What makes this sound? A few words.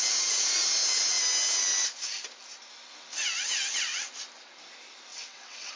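LEGO motor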